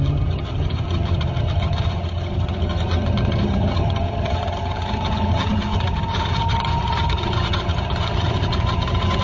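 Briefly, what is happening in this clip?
Caterham Seven race car's four-cylinder engine at full throttle, heard from the cockpit.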